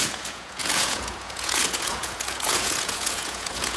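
Shoebox tissue paper rustling and crinkling in a few short bursts as it is folded back over the shoes.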